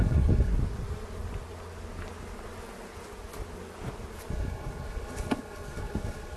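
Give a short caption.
Honey bees buzzing around an open hive: a steady hum.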